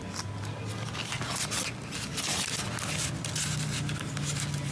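Paper banknotes and clear plastic binder pouches rustling as they are handled, with a few light clicks, over a low steady hum.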